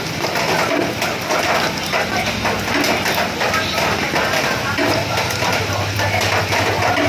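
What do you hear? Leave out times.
Light rain dripping and pattering in many small, scattered ticks.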